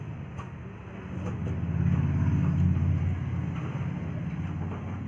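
A low engine-like hum swells about a second in and slowly eases off. Under it come a few faint metal clinks of steel hooks on the trays of a charcoal kuzhimanthi pit oven.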